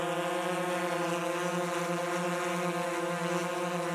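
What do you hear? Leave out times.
Steady buzzing whine of a quadcopter drone's motors and propellers, holding a nearly constant pitch.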